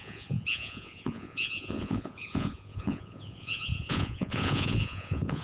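Screw-on lid of a plastic rooftop water tank being twisted open: several short squeaks of plastic rubbing on plastic, then a louder scrape about four seconds in.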